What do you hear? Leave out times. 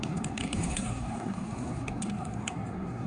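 Clear plastic packing tape crinkling and crackling as it is handled and pressed around a paper-and-cotton squishy, with scattered sharp clicks.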